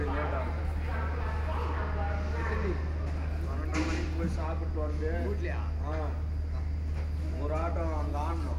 Bangalore, BANGALORE CY JN railway station, prayer snack & chai
India, Karnataka, Bangalore, railway station, train